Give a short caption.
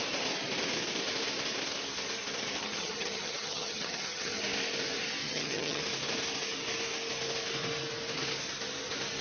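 Pressure-washer foam cannon spraying foam in a continuous loud, even hiss, with a steady hum underneath.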